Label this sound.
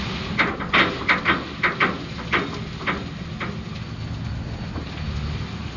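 gravel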